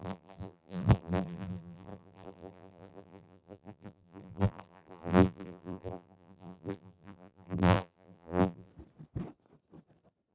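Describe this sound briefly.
A piece of sponge dabbed repeatedly against a stretched canvas while pouncing on acrylic paint: irregular soft pats and taps.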